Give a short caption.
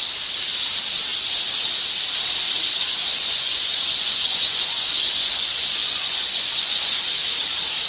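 A large flock of house sparrows chirping together in the trees at their evening roost, a dense, continuous high-pitched chatter that never pauses.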